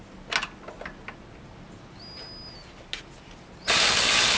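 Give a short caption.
A ratchet wrench clicks in fast, dense runs while undoing the bolts under a fuel pump.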